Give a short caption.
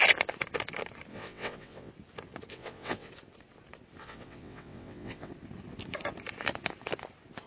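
Plastic food packaging being crinkled and torn open.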